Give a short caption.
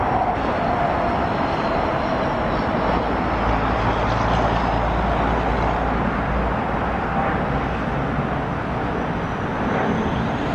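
Steady loud roar of a Boeing 787-10 jetliner climbing out overhead, blended with road traffic noise.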